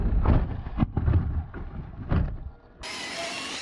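Balloons popping several times in quick succession as a spike-fronted RC car drives into them, over the low rumble of the car running across grass. About three seconds in, this gives way to a steady hiss.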